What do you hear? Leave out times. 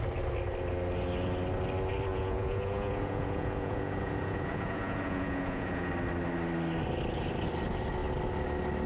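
Racing kart engine heard onboard, its pitch rising and falling as the kart accelerates and slows through corners.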